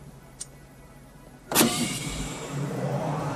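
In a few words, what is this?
mechanism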